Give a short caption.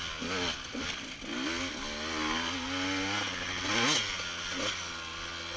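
KTM 200 two-stroke enduro motorcycle engine revving up and down over and over as it is ridden over rough ground, with rattles and knocks from the bike.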